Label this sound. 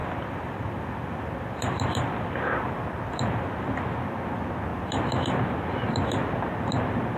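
computer mouse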